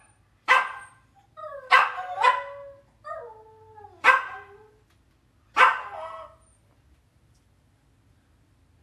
Sound effects > Animals
This is the sound of a 10 year-old small, male Poodle/Chihuahua mix that is whining. Another dog can be heard sympathetically whining periodically.